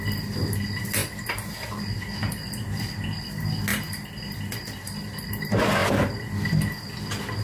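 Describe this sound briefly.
Sirken greens being picked over by hand to remove the tough stems.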